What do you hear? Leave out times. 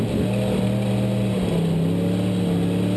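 A dirt-track IMCA Southern SportMod race car's V8 engine running hard, heard from on board the car.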